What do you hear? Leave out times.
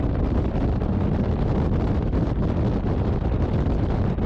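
Steady, loud wind rush on the microphone of a Honda Gold Wing touring motorcycle riding at motorway speed, with the bike's running and road noise underneath.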